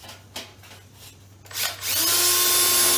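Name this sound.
power drill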